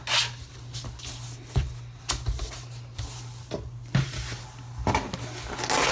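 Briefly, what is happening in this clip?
Paper rustling and crinkling in scattered bursts as a hardcover book with a stiff, wax-paper-like jacket is handled and its pages turned, with a few sharp taps as books are picked up and set down. A steady low hum runs beneath.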